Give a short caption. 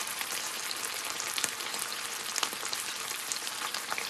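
Bacon-wrapped pork loin frying in a pan on the stovetop.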